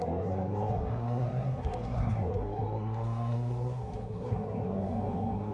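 Ford Mustang Shelby GT350R's 5.2-litre flat-plane-crank V8 accelerating hard. The engine pitch climbs, drops sharply about two seconds in and again about four and a half seconds in, then climbs again: upshifts under full throttle.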